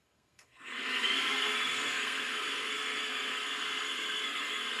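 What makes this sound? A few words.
handheld vacuum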